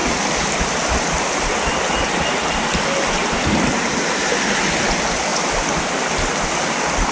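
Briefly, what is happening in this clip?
Shallow rocky creek water running over stones in a steady rush.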